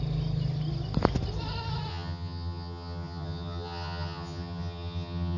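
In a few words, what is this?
goat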